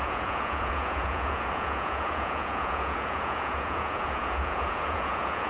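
Water pouring over a check dam wall and crashing down the rocks below: a loud, steady rushing with a deep rumble underneath, close to the microphone.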